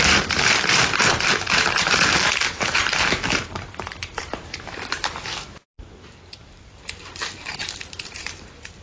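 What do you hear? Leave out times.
Plastic candy wrappers crinkling in hand.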